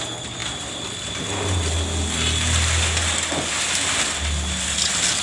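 Dry banana leaves rustling and crackling as they are pulled and dragged off a scrapped van cabin, with a faint low hum coming and going behind it.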